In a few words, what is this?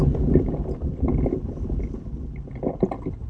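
car engine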